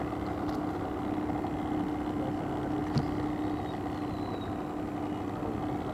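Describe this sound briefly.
Small boat engine running steadily, with a constant low hum over a noisy background, and a couple of light knocks against the boat.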